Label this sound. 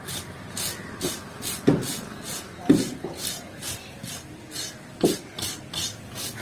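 fish scaler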